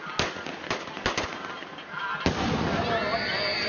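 Fireworks going off in a run of sharp cracks, four in the first second and a half, then a louder bang about two and a half seconds in, after which a continuous hiss with wavering shrill tones sets in.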